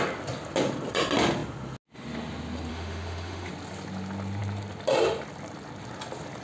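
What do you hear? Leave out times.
A spatula knocking and scraping against a non-stick pan while stirring a simmering stew.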